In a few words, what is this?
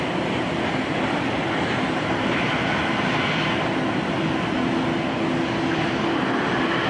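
jet airliner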